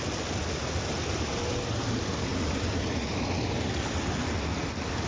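River water rushing and churning close to the microphone: a steady, loud rush, heaviest in the low end.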